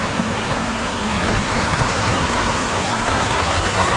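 River water flowing and splashing through natural pools: a steady, unbroken rushing.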